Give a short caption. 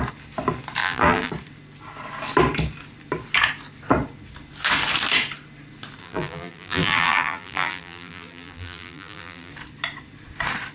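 Plastic cling film being pulled off its roll, torn and pressed around a bowl: irregular crinkling and crackling, with louder rips now and then.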